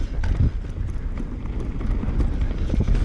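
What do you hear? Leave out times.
Mountain bike running fast down a dirt trail: heavy wind buffeting on the microphone, tyres rolling on loose dirt, and the bike clattering and knocking over bumps again and again.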